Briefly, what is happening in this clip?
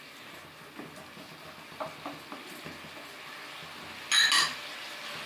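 A slotted spatula stirring and scraping onions, capsicum and green chillies frying in chilli and soy sauce in a nonstick kadai. Rapid clicks come first.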